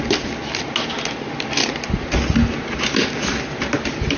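Cardboard box and plastic packaging being handled during a laptop unboxing: irregular clicks, scrapes and rustles, the loudest about three seconds in.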